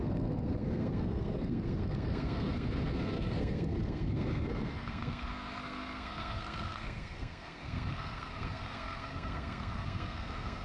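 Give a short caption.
1989 Yamaha Moto 4 250 ATV's single-cylinder engine running steadily at road speed, with heavy wind buffeting the microphone.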